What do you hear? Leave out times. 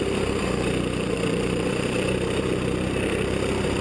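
Go-kart engine running continuously, heard from on board the kart while it is driven, its note holding fairly steady with small shifts in pitch.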